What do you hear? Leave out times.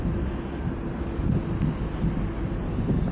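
Wind buffeting a phone microphone.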